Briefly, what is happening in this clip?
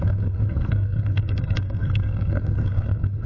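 Mountain bike riding down a dirt singletrack, picked up by a camera mounted on the bike: a loud, steady low rumble of tyres on the trail, broken by frequent short rattles and knocks as the bike goes over bumps.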